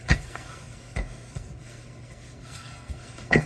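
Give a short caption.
Wooden rolling pin being handled on a sheet of puff pastry over a floured silicone mat.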